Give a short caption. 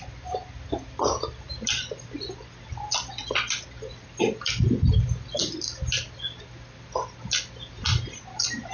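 Close-miked mouth sounds of eating soft, sticky braised pork leg and rice: chewing and lip smacking.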